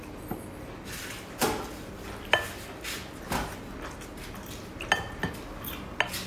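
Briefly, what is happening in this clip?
Eating a cooked lobster.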